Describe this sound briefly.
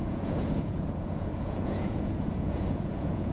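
Steady low rumble inside a car driving on a rain-soaked road, with tyre noise and storm wind buffeting the car during Hurricane Irene.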